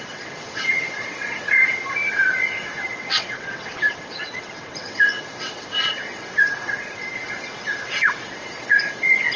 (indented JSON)
{
  "title": "Tawharanui Peninsula, New Zealand - Tawharanui Morning",
  "date": "2010-11-14 20:00:00",
  "latitude": "-36.37",
  "longitude": "174.85",
  "altitude": "47",
  "timezone": "Pacific/Auckland"
}